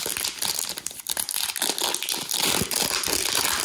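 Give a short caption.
After a few faint taps of cards being handled, a foil trading-card pack crinkles and tears as it is ripped open by hand.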